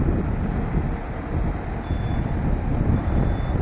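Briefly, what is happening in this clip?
Strong wind rushing and buffeting over the microphone, a loud steady rumble with no clear pitch.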